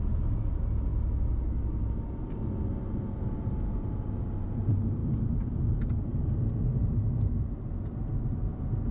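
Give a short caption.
Cabin noise of a 2005 Audi A6 2.4 V6 driving at road speed: a steady low engine drone mixed with tyre and road rumble.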